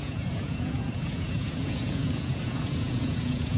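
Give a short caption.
A steady low rumble, like a motor running, with a faint high hum above it.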